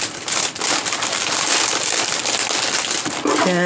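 Packaging crinkling and rustling as items are handled, a dense run of small crackles lasting about three and a half seconds. A woman's voice starts near the end.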